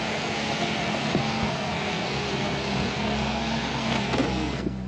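Electric window sunblinds of a 2014 Mercedes-Benz S500L's rear cabin moving under power, a steady motor hum that starts suddenly and stops near the end.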